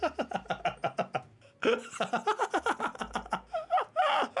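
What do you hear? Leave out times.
A man laughing hard in several rapid ha-ha bursts, with short pauses for breath between them.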